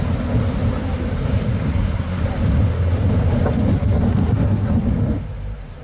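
A 4x4's engine running under load as it drives through a water crossing, with a rushing wash of water over a low, steady rumble. The sound drops away sharply about five seconds in.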